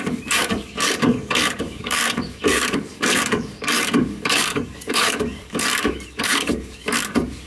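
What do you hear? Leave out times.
Hand ratchet with a socket clicking as it turns the nut on a rear shock absorber's lower mounting stud.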